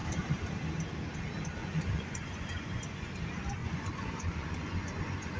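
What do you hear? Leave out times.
Road and engine noise inside a moving vehicle's cabin at highway speed: a steady low rumble with faint, irregular small clicks.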